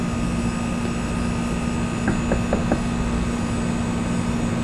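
Steady background rumble and hum, with four faint short chirps a little over two seconds in.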